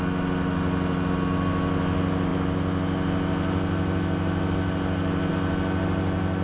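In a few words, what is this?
aircraft engine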